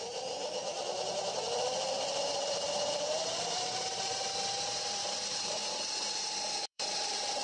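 Power drill running a hole saw through the boat's fibreglass side panel to cut a speaker hole. The motor starts right away and its whine rises in pitch over about two seconds, then runs steady with the grind of the saw teeth, briefly cut off about six and a half seconds in.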